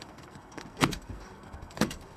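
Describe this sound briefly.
A few faint, scattered clicks and taps of hand tools and a tin being handled while a roof edge is coated with bitumen mastic.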